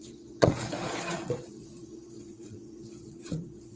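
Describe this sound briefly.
Wooden spoon stirring and mashing potatoes in a stainless steel pot, scraping through the mash with scattered knocks against the pot's side.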